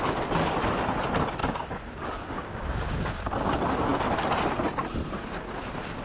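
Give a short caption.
Mountain bike tyres rolling over a footbridge of loose bamboo slats, a loud rattling clatter over a low rumble, strongest in two stretches before easing as the bike returns to the dirt trail.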